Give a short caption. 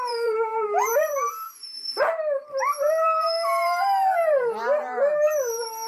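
Siberian husky howling and "singing": long, wavering calls that bend up and down in pitch.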